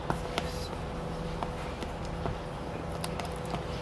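Fingernail picking and scraping at the seal sticker on a cardboard product box, a handful of small scattered clicks, over a steady low hum.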